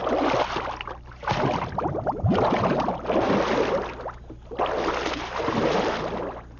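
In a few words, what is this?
clay slurry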